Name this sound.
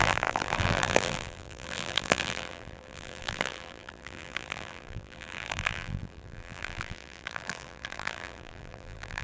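skis on snow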